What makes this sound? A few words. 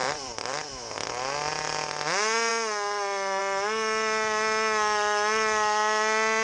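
chainsaw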